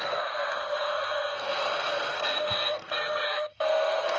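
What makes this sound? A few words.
RC toy car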